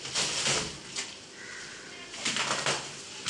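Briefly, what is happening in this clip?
Plastic bubble wrap and packing tape being pulled and torn off a large flat package, with irregular crinkling and crackling and sharp snaps.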